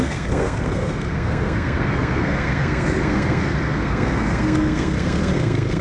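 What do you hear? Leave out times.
Dirt bike engines running, a loud, steady din with no pauses.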